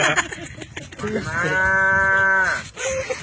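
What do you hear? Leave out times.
A man imitating a cow lowing.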